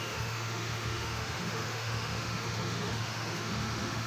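Heavy rain pouring steadily, a continuous even hiss, over a steady low machine hum.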